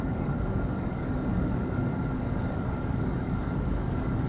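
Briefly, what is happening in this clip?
Heathrow Express Class 387 electric multiple unit rolling slowly into the platform: a steady rumble and hum from the train, with several held whining tones from its traction equipment.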